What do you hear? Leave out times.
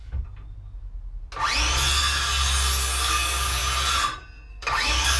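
Handheld circular saw cutting a wooden board in short runs.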